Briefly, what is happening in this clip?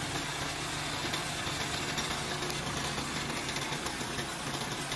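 Two-wheel hand tractor engine running steadily as it tows a cart along a dirt road, heard from the cart close behind it: a constant low engine note with no change in speed.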